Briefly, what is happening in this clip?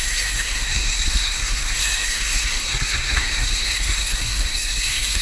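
Yamaha outboard motor running steadily under way, heard as a low rumble mixed with rushing water and wind on the microphone.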